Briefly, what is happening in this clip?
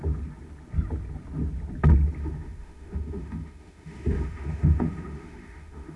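Six-person outrigger canoe being paddled.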